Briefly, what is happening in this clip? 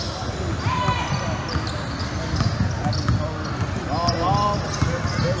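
A basketball bouncing on a hardwood gym floor during play, amid scattered shouts and chatter from players and spectators.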